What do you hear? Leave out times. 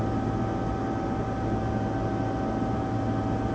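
Cabin noise of a Bombardier CRJ200 regional jet in flight. Its two rear-mounted General Electric CF34 turbofans and the airflow make a steady low drone, with a few steady whining tones above it.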